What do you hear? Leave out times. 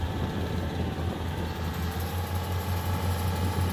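Kubota R1-551 rice combine harvester at work cutting and threshing rice.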